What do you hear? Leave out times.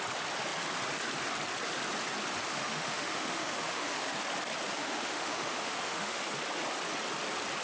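Fast mountain creek rushing over rocks and small cascades: a loud, steady wash of white water.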